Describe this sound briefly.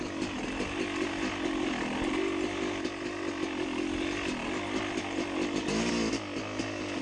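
Dirt bike engine running continuously on a wooded single-track ride.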